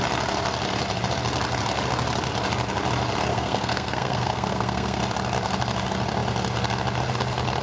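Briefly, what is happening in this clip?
Drag racing funny car's engine idling with a steady low note, no revving.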